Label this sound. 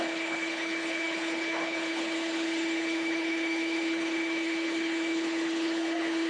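electric motor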